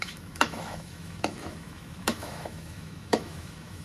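A nylon slotted spatula and a wooden spatula tossing flat noodles in a nonstick wok, knocking against the pan about five times at uneven intervals, over the sizzle of frying.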